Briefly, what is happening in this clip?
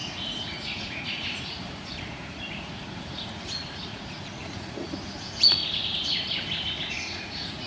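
Songbirds singing: high chirps and rapid trills coming and going in several phrases, over a faint steady outdoor background.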